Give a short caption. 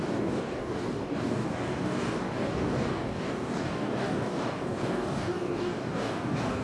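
Freight train of autorack cars rolling slowly past, a steady loud rumble and rattle with wheels clicking over the rail joints.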